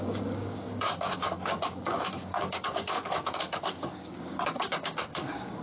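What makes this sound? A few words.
ratchet wrench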